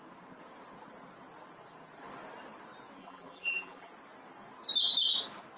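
European robin singing: a couple of faint, thin high notes, then a loud burst of high, quick warbling notes near the end.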